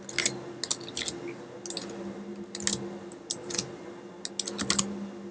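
Typing on a computer keyboard: a run of irregular key clicks, over a faint steady hum.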